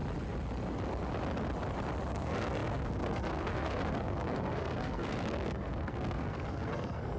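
Wind buffeting the microphone with a loud, steady rumble, as when recording from a moving vehicle, with road traffic beneath.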